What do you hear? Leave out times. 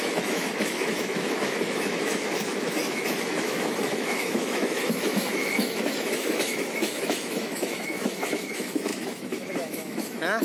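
Amaravati Express passenger train running through a rock tunnel, heard from the carriage: a loud, steady running noise of wheels and carriages on the track, closed in by the tunnel walls.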